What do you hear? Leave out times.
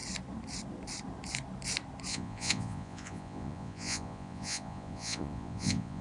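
Hand sanding of a small plastic model-kit part in rubbing strokes.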